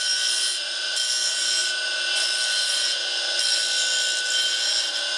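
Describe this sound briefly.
Radial arm saw motor running a disc sander attachment, with a wooden door stop pressed against the spinning sanding disc: a steady motor whine under the hiss of abrasive rubbing on wood, which eases briefly a few times as the piece is shifted.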